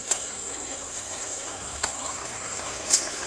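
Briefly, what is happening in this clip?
Hot oil sizzling steadily in a kadhai as puris fry. A few sharp clicks cut through it.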